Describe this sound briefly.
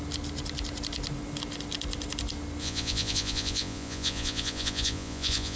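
Unlubed budget linear mechanical keyboard switches, among them JIXIAN Holy Dog and Gateron Red KS3, typed on in turn with bare stems and no keycaps.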